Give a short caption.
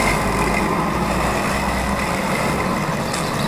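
Worx Landroid robotic lawnmower running as it cuts grass along the lawn edge: a steady, faint whine of its electric blade and drive motors.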